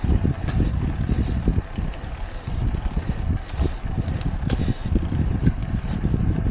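Wind buffeting the microphone of a moving bicycle as it rides along the road: a low, gusting rumble, with a few faint ticks and rattles from the bike.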